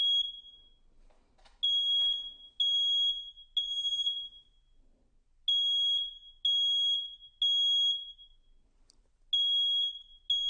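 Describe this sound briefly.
Fire alarm sounder beeping in the temporal-three evacuation pattern: three high-pitched beeps, a pause.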